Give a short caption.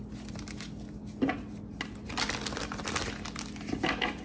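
Tarot deck being shuffled and handled: irregular rustling and riffling of cards with a few sharper taps, over a steady low hum.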